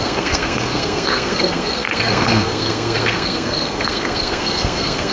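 A cricket chirping steadily, about three short chirps a second, with scattered faint calls from other animals behind it.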